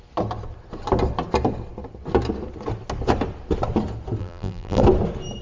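Sheet-steel panel being shifted and pressed against a tractor cab's steel roof and windshield frame for a trial fit: irregular knocks, taps and scrapes of metal on metal, loudest about four and a half seconds in.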